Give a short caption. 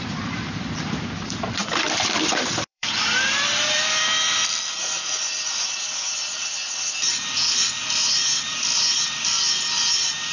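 A steel knife blade chopping into a plastic water bottle with a few sharp cracks.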